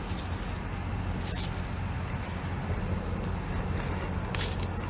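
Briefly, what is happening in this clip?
Crickets trilling steadily on one high note, with a few short rustles and clicks from a stick being poked through the grass.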